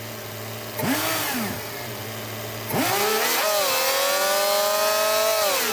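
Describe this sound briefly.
BMW E36 323i's 2.5-litre straight-six running.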